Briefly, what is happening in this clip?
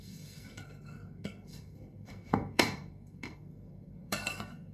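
Long metal spoon clinking against a stainless steel pot and a metal baking tray while scooping out meat sauce and spreading it over pasta.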